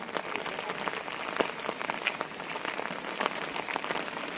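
Light rain falling: an even hiss with many small, scattered ticks of drops.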